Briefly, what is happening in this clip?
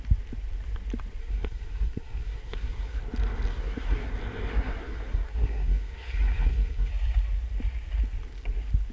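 Wind buffeting the microphone of a skier's body-worn camera during a downhill run, a low fluttering throughout.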